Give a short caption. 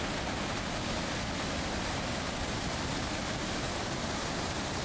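Loud, steady rush of a river waterfall: churning whitewater pouring over rocks in a gorge.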